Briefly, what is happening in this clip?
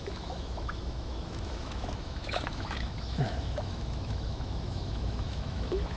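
Outdoor pond-side ambience.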